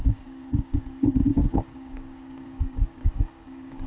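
Computer keyboard being typed on in short irregular runs of key clicks, over a faint steady hum.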